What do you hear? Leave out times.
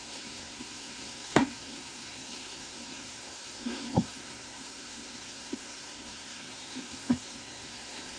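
Steady sizzling of food frying in a pan on the stove, with three brief knocks.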